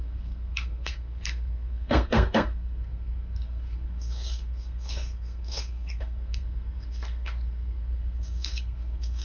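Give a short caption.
Marker tip scratching across paper in short colouring strokes, with several sharp clicks and taps on the table.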